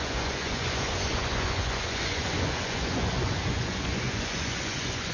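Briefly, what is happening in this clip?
Strong storm wind blowing across the microphone: a steady rushing hiss over uneven low buffeting rumbles.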